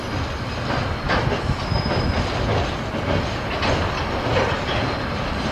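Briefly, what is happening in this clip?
KiwiRail train's wagons rolling past on the rails.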